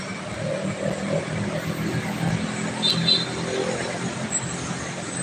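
Road traffic in a slow jam: a steady low drone of idling and creeping car and bus engines under a wash of traffic noise, with a brief high squeak about two and a half seconds in.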